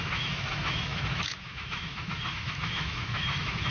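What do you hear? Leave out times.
Two Austrian class 298 narrow-gauge steam locomotives working a passenger train: a steady exhaust chuff and hiss over the low rumble of the engines and carriages on the rails. It grows steadily louder as the train comes closer.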